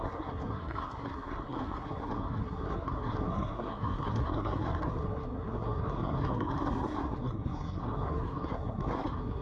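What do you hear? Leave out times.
Orbea Wild FS electric mountain bike ridden along dirt singletrack covered in dry leaves: steady tyre noise with jolts and rattles from the bike, wind on the microphone, and a steady high tone underneath.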